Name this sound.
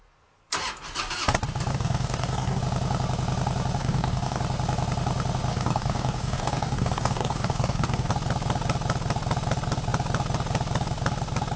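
motorcycle engine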